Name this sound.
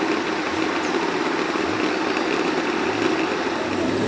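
stream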